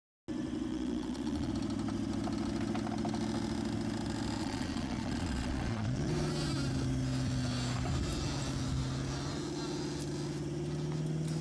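4WD engine under load towing a caravan out of soft sand where it had been bogged. The engine note steps up about halfway through as the driver gives it more throttle, then holds steady.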